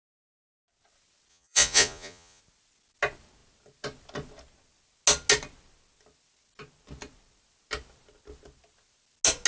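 Long hex driver screwing Loctited bolts into a Stihl MS 660 chainsaw crankcase. Sharp metallic clicks, often in pairs, come about every second and a half, each followed by a short patter of fainter ticks. The clicks start about one and a half seconds in.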